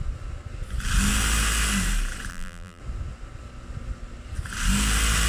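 Juki industrial high-speed sewing machine stitching in two short bursts of about a second each, about half a second in and again near the end. Its motor speeds up at the start of each burst and winds down at the end, as the treadle controls the speed.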